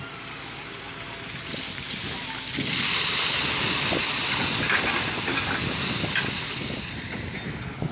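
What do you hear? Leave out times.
Hitachi EX200 hydraulic excavator's diesel engine running steadily while the boom and bucket are worked.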